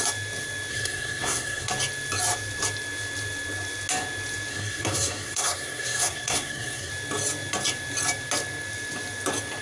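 Metal spatula scraping and tapping against a steel kadai as chopped onions, green chillies, curry leaves and coriander are stirred, in irregular strokes, over a faint sizzle of frying.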